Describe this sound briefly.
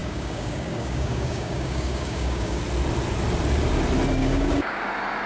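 Low rumble of a vehicle that builds steadily louder.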